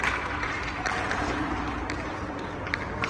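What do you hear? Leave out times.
Hockey skate blades scraping and carving on rink ice, with a few short clicks and knocks, over the steady hum of the rink.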